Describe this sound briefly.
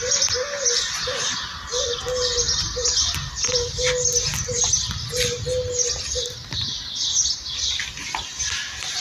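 Many small birds chirping continuously in a dense high chatter.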